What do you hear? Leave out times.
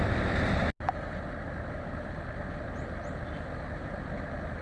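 Tractor-driven paddy thresher running under load: the tractor's diesel engine and the whirring threshing drum make one loud, steady mechanical noise.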